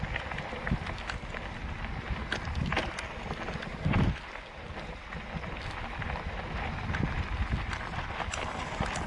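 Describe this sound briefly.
Mountain bike riding downhill on a rough dirt and gravel track: wind buffeting the camera microphone over the tyres crunching on stones and the bike rattling over bumps.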